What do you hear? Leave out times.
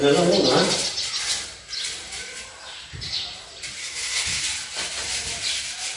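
Cleaning sounds on a tiled kitchen counter: rubbing and scrubbing, with a few sharp knocks as items such as a portable gas stove are picked up and set down.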